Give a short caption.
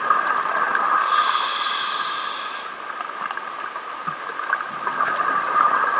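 Scuba diver breathing through a regulator underwater.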